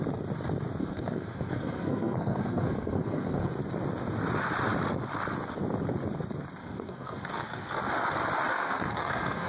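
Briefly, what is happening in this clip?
Skis sliding and scraping over snow, with wind buffeting the microphone.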